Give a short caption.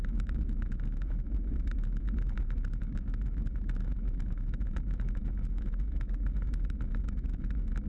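Steady rumble of wind and road vibration picked up by a bicycle-mounted action camera riding over cracked asphalt, with constant small clicks and rattles from the rough surface.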